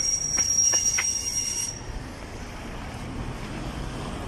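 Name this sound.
vehicle brakes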